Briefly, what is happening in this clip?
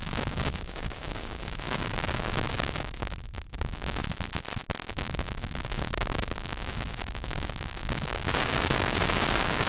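A clipped, distorted wall of static-like noise made by many video soundtracks layered on top of one another.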